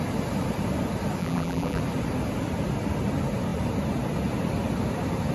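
Ocean surf breaking offshore and shallow water washing over the beach: a steady, low rush.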